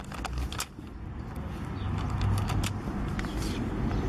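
Plastic sticker sheet and its clear backing crackling and clicking as they are handled and peeled, with several sharp clicks in the first second and another near the end. Under it a low rumbling background noise grows louder in the second half.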